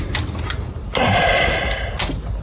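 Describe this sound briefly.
Sharp metallic clicks and rattles of a Meccano model recovery truck's steel parts as its crane boom and winch crank are worked by hand.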